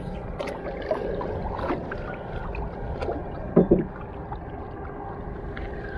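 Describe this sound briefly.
Paddle strokes in the water beside a small wooden canoe: splashing and dripping.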